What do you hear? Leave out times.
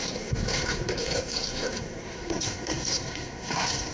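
Kitchen utensils scraping and tapping against the rim and sides of a stainless-steel pot of boiling, foaming jam, in irregular strokes and sharp clicks, as the edges of the pot are cleaned.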